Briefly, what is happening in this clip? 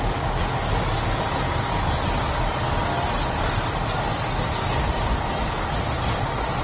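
Steady low rumble of engines running, with a hiss over it and faint voices now and then.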